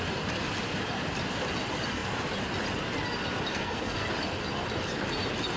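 Puffing Billy's narrow-gauge open passenger carriages rolling slowly past: a steady rattling clatter of wheels and running gear on the rails.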